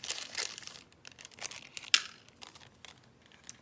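A small translucent packet crinkling as it is handled. The crinkling is dense for the first second, then thins to scattered small clicks, with one sharp click about two seconds in.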